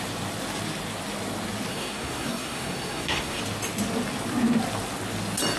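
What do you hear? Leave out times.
Flat metal spatula stirring and scraping cabbage curry around a metal wok while it sizzles on the heat.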